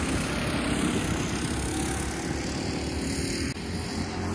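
Small single-cylinder engines of two mini bikes running at speed during a top-speed race, a steady engine drone whose hum grows clearer in the second half.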